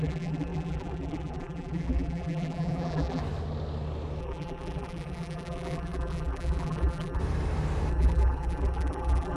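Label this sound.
truck engine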